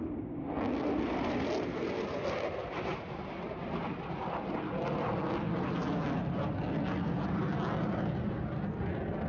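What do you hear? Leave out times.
F-35C Lightning II's single jet engine during an air-show pass.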